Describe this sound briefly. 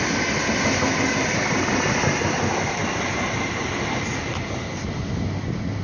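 NSW 80 class diesel-electric freight locomotives passing close by, engines running and wheels clattering along the rails in a loud, steady rumble.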